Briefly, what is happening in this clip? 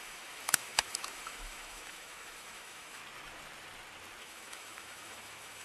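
Light rain beginning to fall, a soft steady hiss of drops.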